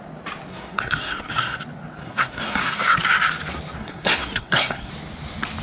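Scattered short scrapes and clicks of someone walking on a concrete workshop floor while handling a hand-held camera, with the loudest rubs around the middle.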